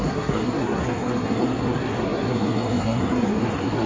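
Kyushu Shinkansen 800 series trainset moving slowly along the platform: a steady rumble of wheels and running gear, with a low motor hum that comes and goes.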